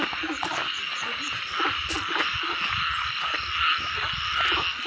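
Steady night chorus of frogs and insects, a dense unbroken high buzz, with scattered soft low knocks of footsteps and a handled bucket close by.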